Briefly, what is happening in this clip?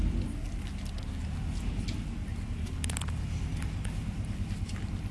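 The big diesel engines of USS Silversides, a WWII Gato-class submarine, running just after starting.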